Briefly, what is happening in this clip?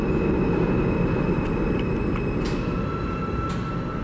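Steady rumble of a New York subway train in an underground station, slowly easing off.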